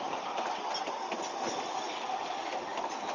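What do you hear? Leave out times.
A narrow-gauge passenger train headed by a double Fairlie steam locomotive running past at close range.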